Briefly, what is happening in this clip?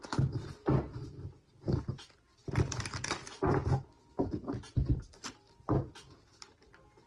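Paper index cards being shuffled by hand, a rapid flicking and slapping of card on card.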